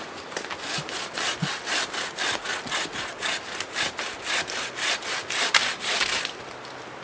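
Hand pruning saw cutting through a fallen branch with quick back-and-forth strokes, about four a second, that stop shortly before the end.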